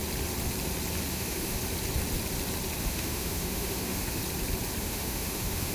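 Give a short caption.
Water of an outdoor fountain running steadily into its pond, an even splashing hiss with a faint steady hum beneath.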